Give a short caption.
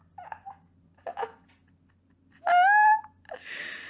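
Two women laughing and squealing.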